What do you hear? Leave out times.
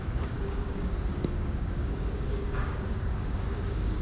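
Outdoor city street ambience.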